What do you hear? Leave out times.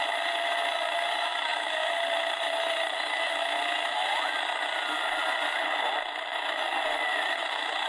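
AM static hiss from the small speaker of a Tecsun 2P3 kit radio tuned between medium-wave stations.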